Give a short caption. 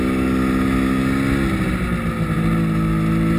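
Yamaha snowmobile engine running under throttle, its pitch rising and falling as the rider works the throttle.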